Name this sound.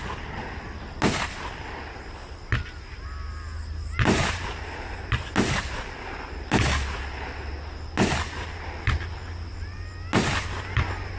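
fireworks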